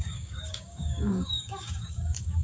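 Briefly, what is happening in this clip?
A person chewing crispy roast-pig (lechon) skin, with a few sharp crunches over a steady low hum.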